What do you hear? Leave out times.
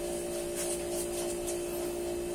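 A steady, even hum on one low tone with fainter tones above it, with a few faint soft clicks.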